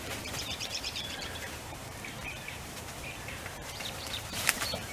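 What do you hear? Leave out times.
Wild birds singing faintly: two short rapid trills and several brief whistled chirps over a steady low background rumble.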